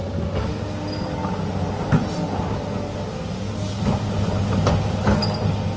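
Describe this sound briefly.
Sany crawler excavator's diesel engine running steadily while its bucket digs into the hillside soil and rock.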